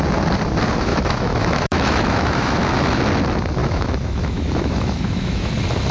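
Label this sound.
wind noise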